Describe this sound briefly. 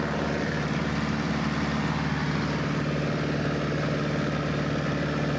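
de Havilland Chipmunk's Gipsy Major four-cylinder inline piston engine and propeller droning steadily in flight, heard from inside the cockpit with the rush of the slipstream.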